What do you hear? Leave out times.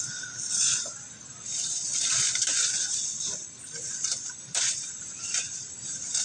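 Grass and weeds being pulled up by hand and tossed aside.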